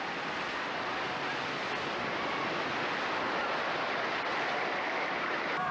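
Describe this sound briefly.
Steady rushing roar of amusement-park ambience around a steel roller coaster.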